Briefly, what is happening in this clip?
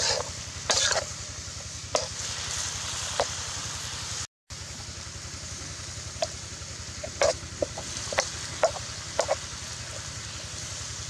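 Pineapple, red pepper and onion sizzling steadily in a hot metal wok, stirred with a steel spatula.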